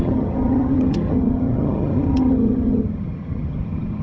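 BMW car engine pulling under load, its pitch rising and then dropping sharply at an upshift right at the start and again about a second later, then holding steady at a cruising pitch. Three sharp clicks sound over it.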